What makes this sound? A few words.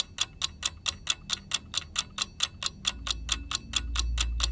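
ticking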